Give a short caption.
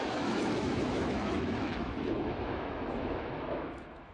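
Dassault Rafale C fighter jet passing in a hard banking turn, its twin Snecma M88 turbofans running loud in afterburner.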